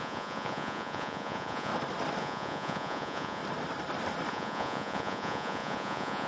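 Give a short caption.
Steady wind rush over the camera microphone at cruising speed, mixed with the Honda CB1100RS's air-cooled inline-four engine running steadily and tyre noise from the road.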